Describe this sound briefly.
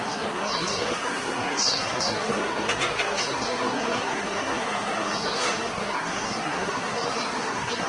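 Small birds chirping in short, high, downward-sweeping notes, scattered irregularly over a steady background noise of outdoor ambience.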